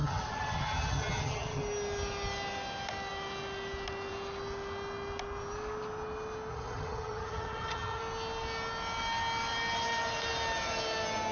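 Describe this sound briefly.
Electric motor and propeller of an RC parkjet model of a Boeing ALCM cruise missile in flight, giving a steady whine whose pitch shifts slightly a few times.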